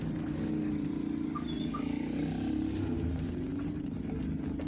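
A motor vehicle's engine running steadily while driving along, a continuous low hum with its pitch wavering slightly.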